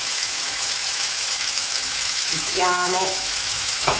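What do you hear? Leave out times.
Food frying in a pan with a steady sizzle while turkey rolls are turned and stirred with chopsticks.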